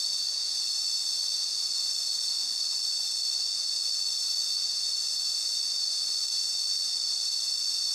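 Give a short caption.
Steady, high-pitched drone of many insects calling together, a forest insect chorus with no breaks.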